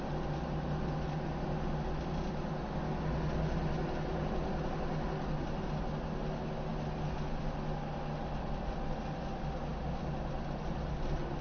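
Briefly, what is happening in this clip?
Scania CL94UB city bus's rear-mounted engine running in a steady low drone, heard from inside the passenger cabin.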